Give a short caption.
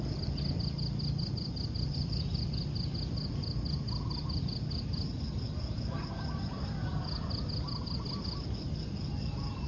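Insects trilling outdoors.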